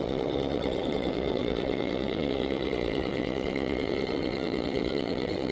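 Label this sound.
RC car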